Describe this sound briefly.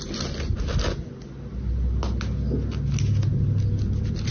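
Foil chocolate wrappers crinkling and tearing as they are unwrapped by hand, in bursts of crackling.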